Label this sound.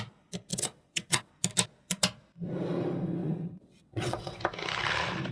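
magnetic balls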